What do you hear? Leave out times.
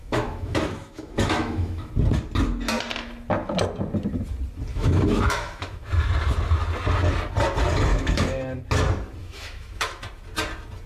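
Irregular metal clicks, knocks and scraping from handling an old Coleman liquid-fuel stove: its green steel case is tipped upright and the burner assembly is worked loose inside it.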